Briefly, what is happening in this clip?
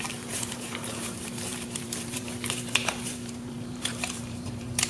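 Light clicks, creaks and rustles of small parts being worked as a #4 self-tapping sheet metal screw is run into a soft plastic frame part, over a steady low hum.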